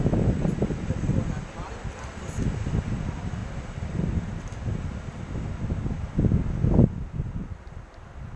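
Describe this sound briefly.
NSW TrainLink Xplorer diesel railcar set pulling out of the station.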